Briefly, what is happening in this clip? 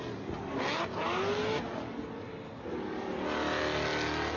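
Drift cars' engines revving up and down as they slide through a corner, with bursts of tyre screech.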